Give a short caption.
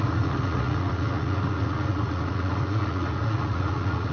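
Miele W 426 washing machine moving water.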